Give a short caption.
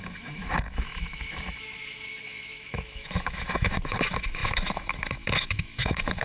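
Wind buffeting a tank-mounted action camera's microphone on a parked motorcycle.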